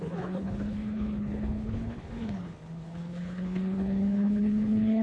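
Small hatchback's petrol engine, a Nissan Micra, accelerating hard between tyre chicanes. Its pitch climbs, drops briefly about two and a half seconds in, then climbs again and grows louder as the car approaches.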